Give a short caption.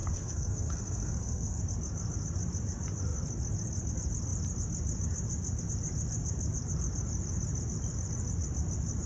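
Crickets trilling: a steady, fast-pulsed high trill that never breaks.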